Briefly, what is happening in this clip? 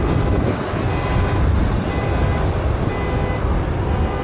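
Jet airliner engines running: a loud, steady rushing noise with whining tones that shift in pitch.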